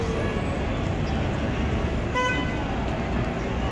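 Busy city-square traffic and crowd noise, with a single short vehicle-horn toot a little past halfway through.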